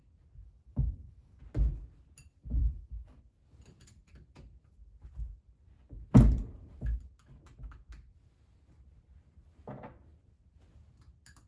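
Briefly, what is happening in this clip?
Steel parts of a hydraulic cylinder being handled and knocked against the vise and wooden workbench during disassembly: scattered clunks and clicks.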